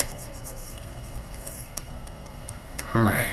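A few sparse clicks at the computer's controls over a low steady hum.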